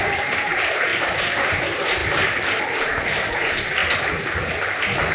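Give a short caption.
Audience applauding steadily, a dense patter of many hands clapping, with a few voices calling out among the clapping.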